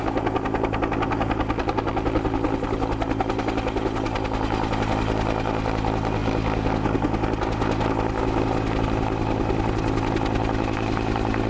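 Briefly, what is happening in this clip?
Bell 205A-1 (Huey) helicopter with its two-bladed main rotor and Lycoming T53 turboshaft, flying low overhead on a longline.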